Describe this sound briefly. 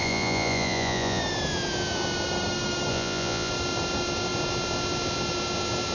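Cessna 172's piston engine and propeller running at low power on final approach, a steady drone heard in the cockpit. Its pitch rises slightly.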